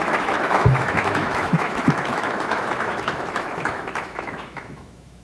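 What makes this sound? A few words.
applause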